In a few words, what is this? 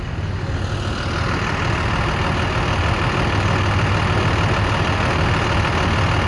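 truck engine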